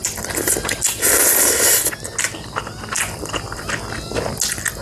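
A person eating crab ramen: a slurp of noodles about a second in, then chewing with many short clicks.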